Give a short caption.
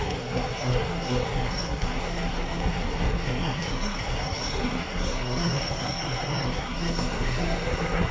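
BR Class 33 diesel locomotive D6515 passing slowly over a level crossing, its engine a steady low hum, heard from inside a waiting car.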